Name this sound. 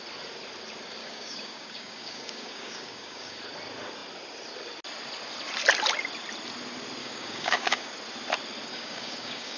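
insects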